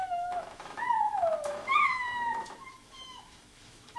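Four high-pitched, wavering cries. The first is fairly level, the second and third are longer and slide down in pitch, and the last one, about three seconds in, is short.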